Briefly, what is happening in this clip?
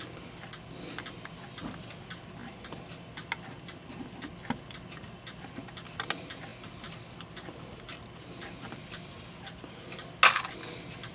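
Small metal clicks and clinks from a brass clock movement and hand tools being handled during disassembly, with a few louder knocks scattered through.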